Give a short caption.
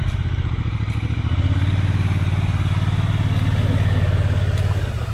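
Honda Africa Twin's parallel-twin engine run at raised revs under throttle while the bike is pushed through deep mud.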